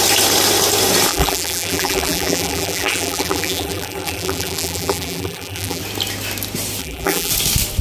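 Melted jaggery syrup pouring from an aluminium pan through a metal mesh strainer into a large aluminium pot. The splashing dies down as the stream thins, with small clinks of metal on metal and one sharp metal knock about six and a half seconds in.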